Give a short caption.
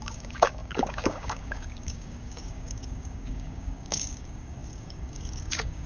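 Scattered small clicks and knocks of fishing gear being handled aboard a plastic sit-on-top kayak while a caught trout is put on a stringer. They fall over a steady low background rumble.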